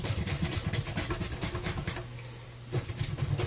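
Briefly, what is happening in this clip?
Scales being scraped off a croaker in a stainless steel sink: bursts of rapid rasping strokes with brief pauses between them.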